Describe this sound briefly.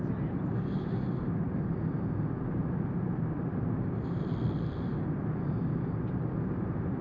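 Steady drone of a plane's cabin.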